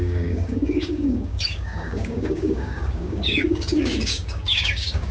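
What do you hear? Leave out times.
Fancy pigeons cooing over and over, with short high chirps from small aviary birds scattered through.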